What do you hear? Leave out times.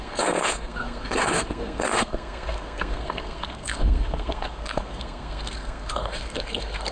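Close-miked slurping of saucy noodles.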